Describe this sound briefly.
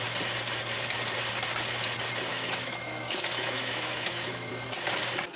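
Drill press running with a twist bit cutting into steel square tubing: a steady motor hum under the scraping noise of the cut.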